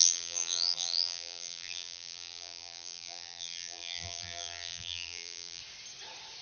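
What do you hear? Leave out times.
Small songbirds chirping.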